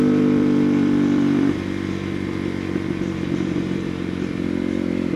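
Supermoto motorcycle engine cruising under steady throttle, heard from the rider's seat. About two seconds in, the engine note drops as the throttle is eased off for a curve, and it picks up again slightly near the end.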